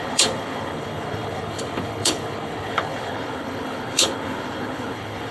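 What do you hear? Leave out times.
Circuit breaker switches clicking in a house electrical panel.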